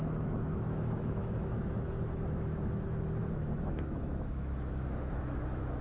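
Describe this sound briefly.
Outboard motor of a small aluminium boat running under way, steady, with the rush of wind and water over it.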